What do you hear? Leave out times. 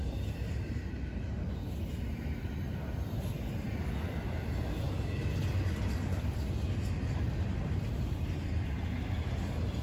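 Double-stack intermodal well cars of a Florida East Coast Railway freight train rolling past close by: a steady, loud rumble of steel wheels on the rails.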